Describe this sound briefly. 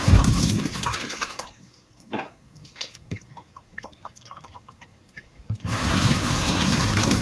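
Kitchen tap running in a steady stream over an aubergine being washed in a stainless-steel sink.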